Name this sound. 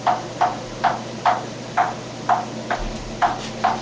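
ping-pong ball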